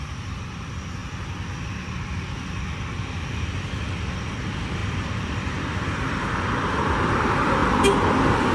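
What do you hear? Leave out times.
Airbus A320's jet engines running at low power as it taxis, with a steady whine and rumble.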